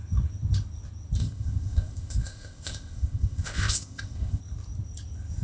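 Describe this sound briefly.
Close-miked chewing and mouth sounds of a person eating papaya salad, with repeated soft thumps and scattered sharp crunching clicks.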